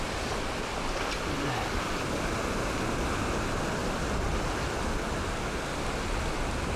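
Ocean surf breaking and washing up the sand close by: a steady, loud rush of noise with a rumbling low end.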